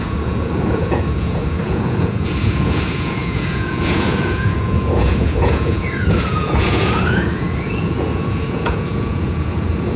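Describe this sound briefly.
Interior of an Alstom Citadis X05 light rail tram running slowly over curved street track, with a steady running hum and a thin steady tone.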